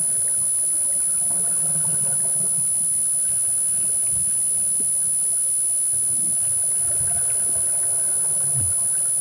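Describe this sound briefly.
Muffled underwater sound of a scuba diver exhaling through a regulator.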